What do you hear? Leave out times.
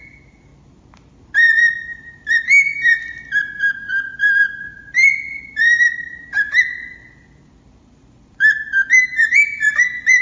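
Cockatiel whistling in phrases of short, quickly rising and falling chirpy notes.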